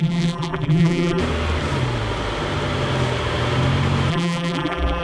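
Lifted Jeep Wrangler JK's engine, fitted with an Injen intake, rising and falling in pitch twice in quick throttle blips in the first second. It then pulls at a steady pitch as the Jeep crawls along.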